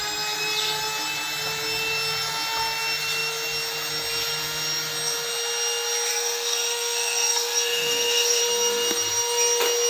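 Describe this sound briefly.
An electric power tool's motor running steadily with a high whine.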